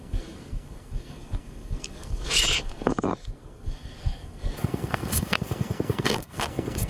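Spinning fishing reel clicking rapidly while a hooked fish, which the angler takes most likely for a ray, pulls against the rod, mixed with scratchy rubbing of jacket fabric. The clicking turns dense and fast about five seconds in.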